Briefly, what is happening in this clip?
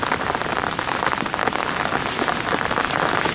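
Heavy rain falling steadily: a dense, even hiss of countless drops striking surfaces.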